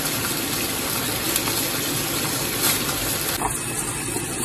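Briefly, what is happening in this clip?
Pot of water at a rolling boil with pork back bones in it: a steady bubbling hiss, with a few light taps.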